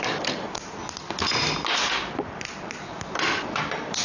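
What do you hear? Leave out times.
Plastic Lego bricks clicking and snapping together as pieces are pressed onto a baseplate and into the build, close to the microphone.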